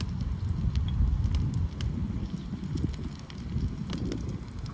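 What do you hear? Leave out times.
Wood fire crackling, with scattered sharp pops over a low steady rumble.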